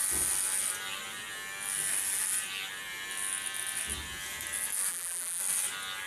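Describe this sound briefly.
Electric hair clipper with a comb attachment running with a steady buzz while shaving a woman's nape. It makes about five passes through the hair, each adding a brighter cutting sound over the hum.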